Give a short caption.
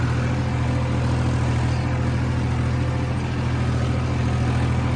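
Massey Ferguson 245 DI tractor's three-cylinder diesel engine working under load, pulling a cultivator in first gear high with the throttle set at about 1600 RPM, heard from the driver's seat.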